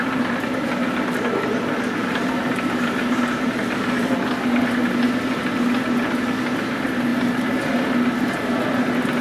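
1850s New Haven lathe running belt-driven off a motor-powered line shaft: a steady mechanical hum with a faint higher whine and light ticking from the turning pulleys and belts.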